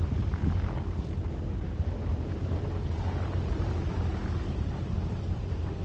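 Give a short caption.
A B-17G Flying Fortress's Wright R-1820 Cyclone nine-cylinder radial engines running at low taxi power as the bomber rolls along the apron: a steady, deep drone.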